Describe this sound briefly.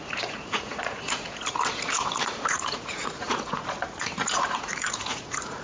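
Close-miked chewing of crispy fried food and sushi, with many sharp crunches in quick succession.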